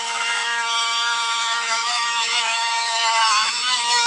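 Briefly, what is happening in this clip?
Power tool spinning a cutoff wheel with a steady high whine, slitting PLA plastic fins.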